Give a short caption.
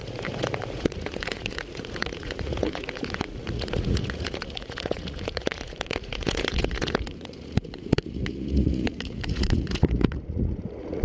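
Rotax DD2 125 cc two-stroke kart engine running under way in heavy rain, with rain spattering on the onboard camera.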